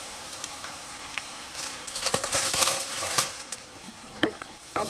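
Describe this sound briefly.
Kitchen food-preparation noise: utensils and cookware knocking and clattering in scattered bursts over a steady hiss and hum.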